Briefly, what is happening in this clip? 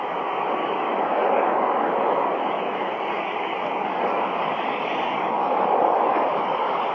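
Airbus A318's CFM56 turbofan engines running at low thrust as the jet taxis and lines up on the runway: a steady rushing jet noise that swells briefly a few times.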